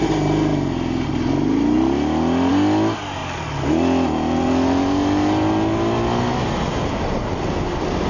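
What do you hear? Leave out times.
Honda CL175 parallel-twin engine.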